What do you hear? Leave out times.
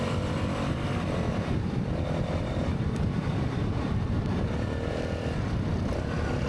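ATV engine running under way, heard from the rider's seat.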